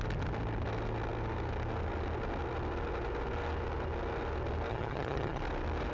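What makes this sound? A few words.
scooter engine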